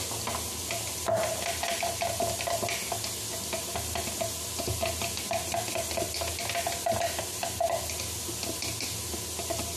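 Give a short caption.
Kitchen cooking sounds: a utensil knocking and scraping against a pot at irregular intervals over a steady hiss.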